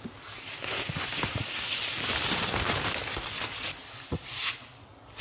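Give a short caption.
Snow being swept off the fabric of a tent.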